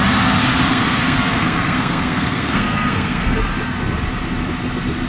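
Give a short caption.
John Deere tractor engine running steadily under load while pulling a manure tanker, gradually fading as the tractor drives away.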